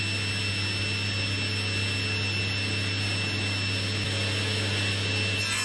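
Table saw running freely with no wood in the blade: a steady motor hum with a high whine. Near the end the sound changes as the blade starts cutting into the next strip of wood.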